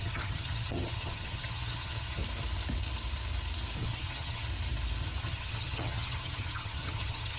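Green beans sizzling steadily in a hot sauté pan, with a few faint clicks and taps scattered through.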